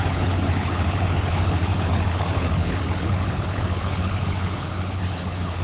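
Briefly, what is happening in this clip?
Tracked rice combine harvester running steadily while cutting and threshing rice: a constant low engine drone under a dense machinery rattle.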